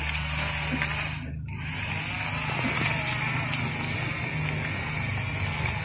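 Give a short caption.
Small electric motors and plastic gearboxes of a toy RC bulldozer whirring as it drives its tracks.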